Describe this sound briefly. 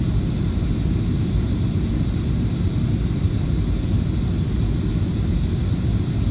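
Steady cabin noise inside a Boeing 737-800 in flight, heard from a window seat over the wing: a constant low rumble from the CFM56-7B engines and the air rushing past the fuselage.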